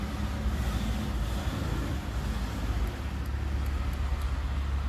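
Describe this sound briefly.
Action-film soundtrack played through the car's speakers from an aftermarket Android head unit: a deep, steady rumble with a noisy rush over it.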